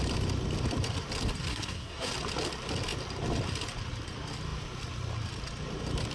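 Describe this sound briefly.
Small motorcycle engine running at low speed while riding over a rough dirt road, with scattered rattles and knocks from the bumps.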